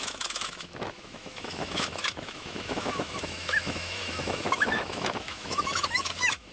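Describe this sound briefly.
Backhoe loader's engine running as its bucket digs and scrapes wet earth from a pond bank.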